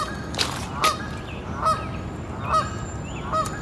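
Goose honking over and over in short, arched honks, sometimes about two a second, with a sharp knock just after the start.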